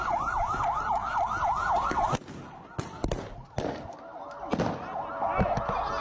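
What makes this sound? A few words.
siren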